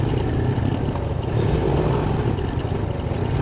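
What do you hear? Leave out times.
Motorcycle engine running steadily while riding along a street, heard from the rider's seat, with road and wind noise.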